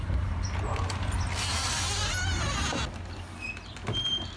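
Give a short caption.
Doorknobs being gripped, turned and rattled on locked doors.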